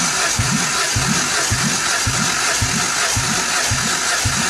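Starter motor cranking a Jeep ECN 2.0-litre four-cylinder petrol engine for a cold compression test on cylinder one, which reads 12 kg/cm². The cranking pulses evenly about twice a second.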